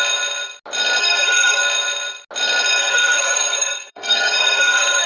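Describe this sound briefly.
A school bell ringing, one short recording looped over and over.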